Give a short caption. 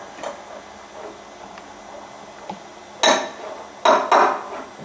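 Crockery and cutlery being handled on a tabletop: a series of clinks and knocks in uneven clusters.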